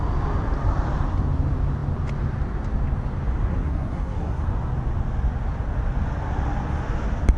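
Steady low rumble of outdoor vehicle and traffic noise, with one sharp click near the end.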